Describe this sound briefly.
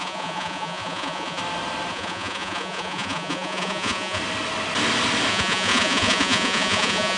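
Homemade leaf-blower-fed butane jet engine running: the electric leaf blower's motor whines steadily with a rushing airflow noise.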